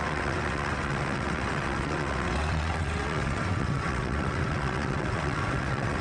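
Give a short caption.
Older tractor's engine running steadily while under way, heard from the driver's seat close behind its upright exhaust stack.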